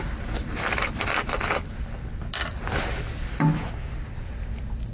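Short scrapes, rubs and clicks of something being handled, then a single sharp knock or thump about three and a half seconds in, the loudest sound here.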